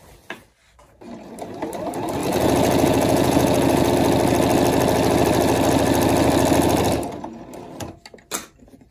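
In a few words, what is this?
sewing machine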